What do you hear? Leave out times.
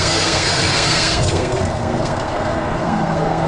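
Tap water running into a stainless steel sink, splashing over leaves that are being rinsed and rubbed by hand.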